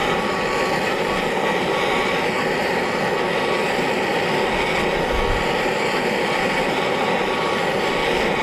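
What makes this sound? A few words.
gas torch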